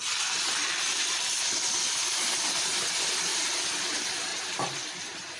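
Water poured into a kadai of sautéed yam cubes and masala: a steady rushing splash that starts at once and slowly fades as the pan fills. A brief knock comes about five seconds in.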